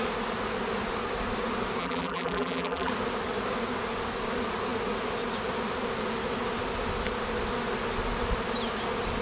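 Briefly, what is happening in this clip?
Honey bees buzzing around an opened hive as its frames are lifted out, a steady low drone of many wingbeats.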